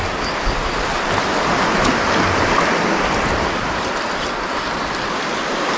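Steady rush of wind on the microphone and open water, with a couple of small knocks near the start.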